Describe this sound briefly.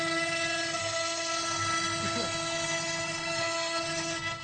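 CNC router spindle whining steadily while its bit engraves letters into a wooden board, with a hissing rasp of cutting over the whine.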